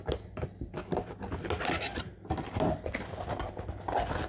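Clear plastic packaging tube and the film-covered rolled canvas inside it crinkling and rustling as the canvas is slid out and handled. The sound comes in irregular bursts with light clicks, the loudest crackle a little past halfway.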